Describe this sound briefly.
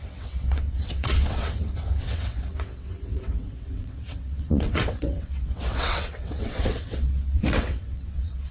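Hands handling and unfolding a small toy canvas tent.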